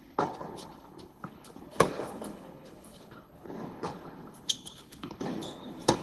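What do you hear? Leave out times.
Indoor tennis rally.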